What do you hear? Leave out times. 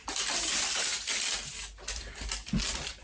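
Rustling and crinkling of a paper shopping bag, clothes and a long paper receipt being rummaged through and pulled out, with irregular light clicks and taps.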